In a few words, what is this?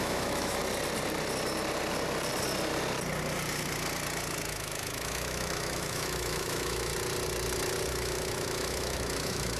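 snowblower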